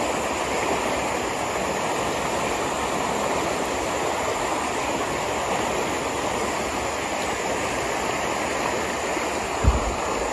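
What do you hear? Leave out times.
Fast-flowing river water rushing steadily.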